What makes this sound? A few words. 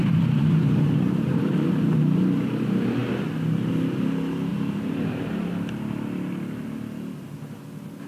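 vehicle engine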